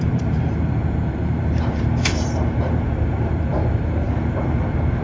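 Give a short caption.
Steady low background rumble, with a few light metallic clicks and taps as thin stainless steel sheet is folded and levered with a flat steel bar.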